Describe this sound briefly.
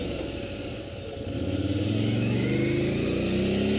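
Motorcycle engine running while the bike is ridden.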